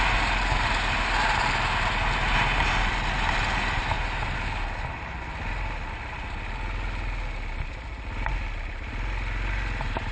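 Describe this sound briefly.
Yamaha TT600RE's single-cylinder four-stroke engine running at low road speed, with wind rush over the camera.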